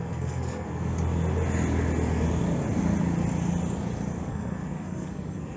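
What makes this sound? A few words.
vehicle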